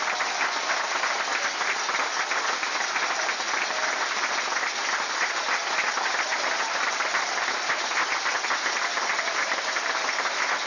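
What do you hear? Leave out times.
Football crowd in the stand applauding steadily, many hands clapping at once.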